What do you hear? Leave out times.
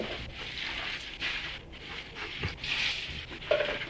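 Scraping, rustling and small knocks against a wooden plank as a hand reaches up to a kitten.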